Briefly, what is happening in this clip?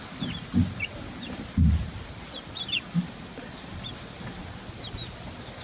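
Five-week-old chicks cheeping softly in short, scattered high chirps, with a few dull low thumps.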